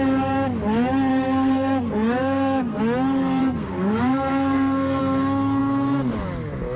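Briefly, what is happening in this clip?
Mountain snowmobile's two-stroke engine revving up and down over and over as the throttle is worked through deep powder.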